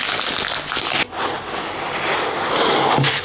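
Cellophane shrink-wrap crinkling and crackling as it is peeled off a cardboard product box: a dense run of sharp crackles for about a second and a half. Softer rustling and sliding of cardboard follows, swelling a little near the end.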